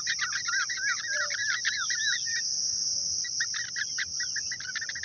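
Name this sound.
nestling birds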